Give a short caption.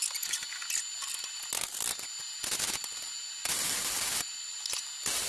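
Electric welder laying short tack welds on a steel go-kart motor-mounting plate.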